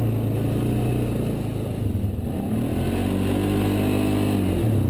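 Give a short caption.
Polaris ATV engine running under way, its pitch rising and falling again and again as the throttle is opened and eased off.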